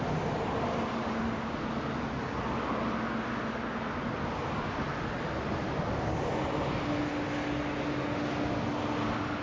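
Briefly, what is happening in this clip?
Road traffic: cars passing one after another in a steady wash of tyre and engine noise.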